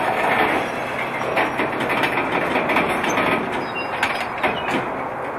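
Covered hopper cars rolling slowly past at close range in yard switching: a steady rumble of steel wheels on rail with scattered clicks and knocks, several close together about three and a half to four and a half seconds in.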